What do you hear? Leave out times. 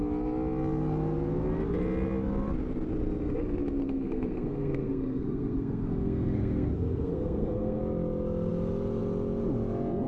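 Aprilia RSV4 Factory's V4 engine pulling through a run of bends.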